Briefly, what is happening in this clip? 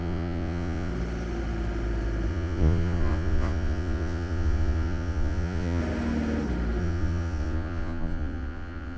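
John Deere 333G compact track loader's 96.6 hp Tier 4 diesel engine running, its note shifting up and down several times as the loader raises and works its lift arms and bucket. A few sharp clunks come through, about four across the stretch.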